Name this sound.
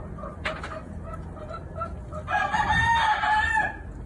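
rooster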